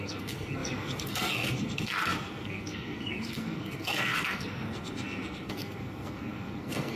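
Hand trowel scraping and scooping dry potting soil, with soil rustling and spilling. There are three short scoops, about 1.5, 2 and 4.1 seconds in.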